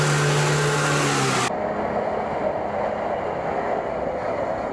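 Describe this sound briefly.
Off-road 4x4 engines (a Nissan Patrol and a UAZ-469) working hard through grass and mud.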